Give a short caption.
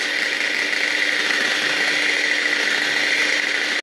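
Electric hand mixer running, its twin beaters whisking cream and condensed milk in a glass bowl: a steady motor whine.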